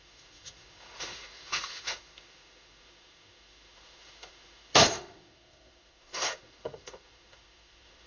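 Hammer striking a centre punch to mark hole positions on a small steel bracket: two sharp metallic strikes with a brief ring about halfway through, then a couple of lighter taps. Before them, softer clatter of tools being handled on the bench.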